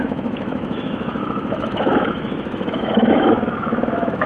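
Yamaha ATV single-cylinder engines running at low speed as the quads pull away along a dirt trail, with the engine note swelling briefly about 2 and 3 seconds in.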